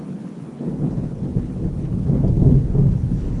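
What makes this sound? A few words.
thunder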